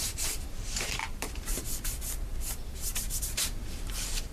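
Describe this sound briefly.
Pastel pencil scratching in quick short strokes on smooth card stock, shading the sea.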